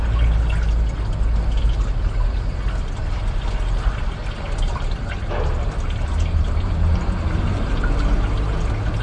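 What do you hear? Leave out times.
Hand-tool work on the hose fittings of a truck's power-steering pump.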